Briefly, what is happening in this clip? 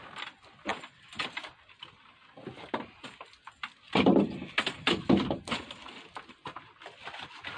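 Split birch firewood being picked from a woodpile by hand: logs knocking and clattering against each other in irregular bursts as they are pulled out and gathered into the arms.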